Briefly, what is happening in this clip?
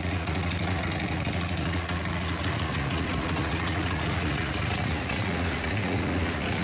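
Custom chopper's V-twin motorcycle engine running steadily.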